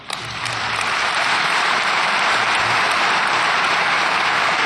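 Audience applauding, a dense steady clatter of many hands that starts just after the beginning, swells over the first second and then holds.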